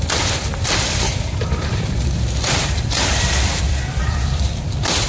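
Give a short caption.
A hand-held blade hacking through weeds and brush.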